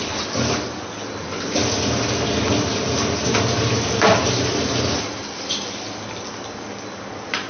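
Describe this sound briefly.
Hot oil sizzling and crackling in a kadai as a tempering of dried red chillies, green chillies, curry leaves and peanuts fries.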